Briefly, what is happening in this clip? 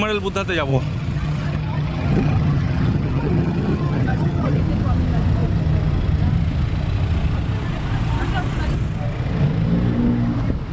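Street traffic by a busy road: a steady, heavy low rumble of vehicles, with scattered voices of passers-by.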